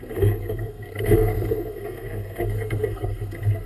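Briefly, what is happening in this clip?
Motorboat running steadily across choppy river water, with irregular thumps and splashes as the hull meets the waves; two heavier slaps stand out.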